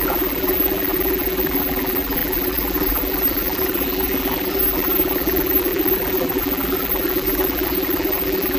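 A steady mechanical hum with a fast, even flutter, unchanged in level throughout.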